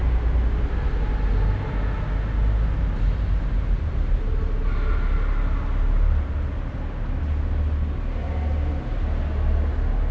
Altstadt, Düsseldorf, Deutschland - Düsseldorf, parking garage
Inside an almost empty parking garage. The deep resonating sound of car motors in the distant, steps and a car starting and exiting the level.
This recording is part of the exhibition project - sonic states
soundmap nrw - topographic field recordings, social ambiences and art places
8 November 2012, 17:15